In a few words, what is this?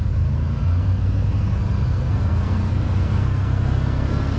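ATV engine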